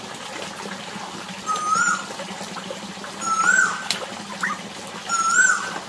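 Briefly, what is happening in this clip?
A thin stream of water trickles steadily.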